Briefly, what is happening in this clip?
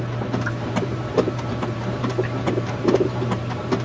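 LG top-load washing machine agitating a load of drapes in water, sped up.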